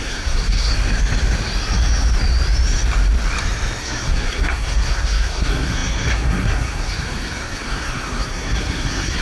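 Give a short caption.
Electric RC race cars with brushless motors whining faintly as they run laps, the whine coming and going, over a low rumble that swells and fades.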